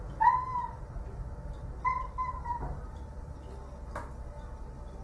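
Domestic cat meowing twice, short high mews about a second apart, followed by a single sharp click near the end.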